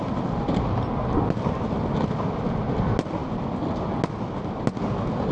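Fireworks shells bursting overhead: sharp bangs at uneven intervals, about five loud ones and a few fainter, over a steady low background rumble.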